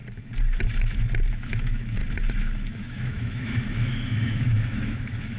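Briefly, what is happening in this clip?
Downhill mountain bike at speed on a dirt trail, heard from a camera on the bike: wind buffeting the microphone and tyres rumbling over the ground.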